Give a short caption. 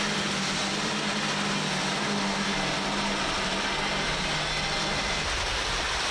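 Outboard-powered boats running fast through rough inlet water: engine drone under a continuous rush of spray, waves and wind.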